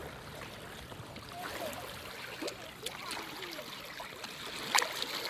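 Shallow seawater lapping and trickling over rocks at the shoreline, with a sharp click about five seconds in.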